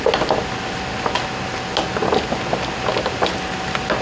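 Frozen-solid pudding pucks knocking against one another and the tray as a gloved hand shifts them: a handful of sharp, separate clacks over a steady background hum.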